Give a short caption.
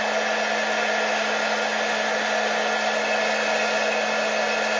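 Heat gun running steadily.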